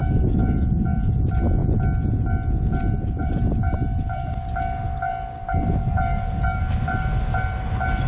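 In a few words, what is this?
freight train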